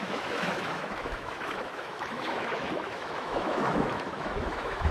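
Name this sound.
lake waves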